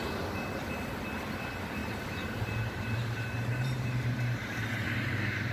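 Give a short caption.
Metra bilevel commuter coaches rolling past on the rails as an outbound train pulls out of the station: a steady rumble of wheels on track.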